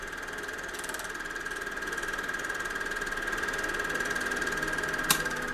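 Film projector running: a steady high hum with a hiss that grows gradually louder, and one sharp click about five seconds in.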